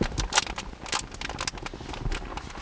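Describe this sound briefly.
Quick, irregular clicks and light knocks of hands and a tool working a car's interior light fixture loose.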